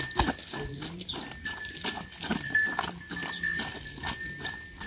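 Farm livestock sounds, with a run of irregular light taps, several a second, over a faint steady high tone.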